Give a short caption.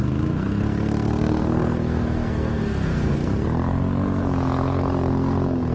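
Can-Am off-road vehicle engine revving hard while driving in a mudhole.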